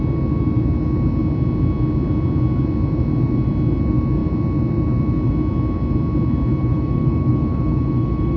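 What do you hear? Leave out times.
Cabin noise inside a Boeing 737 MAX 8 climbing after takeoff: a steady deep rumble of airflow and its CFM LEAP-1B turbofans at climb power, with a thin steady whine above it.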